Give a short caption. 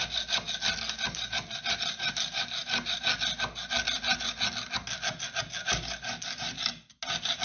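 Flat-head screwdriver scraping thick, rough rust off a steel cleaver blade in rapid rasping strokes.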